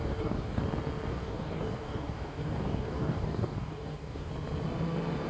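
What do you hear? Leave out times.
Blade Chroma quadcopter's motors and propellers humming in flight, the pitch shifting as the throttle changes.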